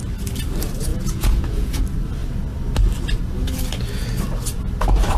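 Scattered light clicks and small handling noises at a desk, with a short rustle of handling about four and a half seconds in.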